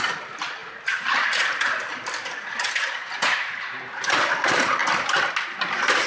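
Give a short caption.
Stiga Play Off rod table hockey game in play: a constant, irregular clatter of clicks and knocks as the metal control rods are pushed, pulled and twisted, the plastic players spin, and the puck strikes the players and boards.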